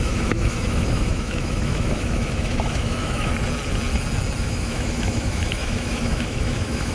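Riding noise from a mountain bike ride: wind rushing over the action camera's microphone and the bike moving over the trail, a steady low rumble with a few faint clicks.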